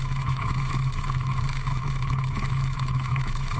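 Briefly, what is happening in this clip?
Steady noise of a camera riding on a moving mountain bike: tyres crunching over a gravel trail and wind on the microphone.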